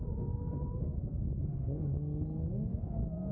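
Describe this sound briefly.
Nissan 200SX S14 drift car's engine, heard from on board, revving hard with its pitch repeatedly climbing and dropping as the throttle is worked.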